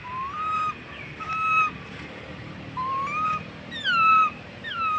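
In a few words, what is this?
monkey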